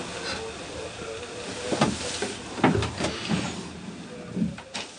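Several dull thumps and knocks over a steady low hum, the sound fading out to nothing at the end.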